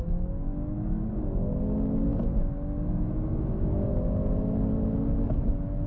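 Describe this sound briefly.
Turbocharged 2.0-litre four-cylinder engines of a VW Golf 8 R and a Honda Civic Type R at full-throttle acceleration from a standstill, heard from inside the cabin. The engine note rises through each gear and drops back at every upshift.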